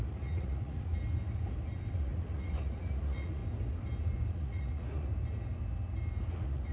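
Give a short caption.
GE U20C diesel-electric freight locomotives, twelve-cylinder engines, rumbling steadily alongside a train of tank cars.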